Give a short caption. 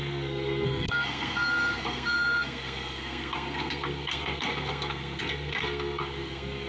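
Komatsu PC45MR mini excavator's diesel engine running steadily as the machine swings and digs.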